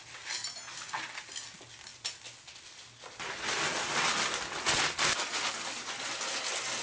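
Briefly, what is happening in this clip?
Breakfast-table clatter: spoons clinking against ceramic cereal bowls and cereal crunching, with paper rustling as a small packet is torn open.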